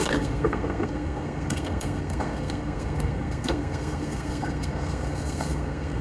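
A few sharp clicks and light scrapes of plastic engine-bay hose fittings being pried and handled with a screwdriver, the loudest just after the start, over a steady low hum.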